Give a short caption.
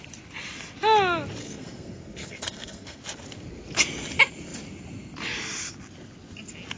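A dog digging in shingle, its paws scraping and knocking the pebbles together in irregular clatters, a few sharp knocks standing out.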